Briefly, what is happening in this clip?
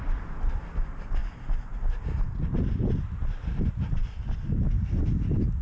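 Wind rumbling on a body-worn camera's microphone during a run, with low rhythmic thumps in step with the runner's footfalls.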